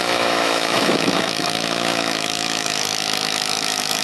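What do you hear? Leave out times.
Two-stage gas snowblower engine running steadily while clearing a sidewalk, its pitch dipping and recovering several times.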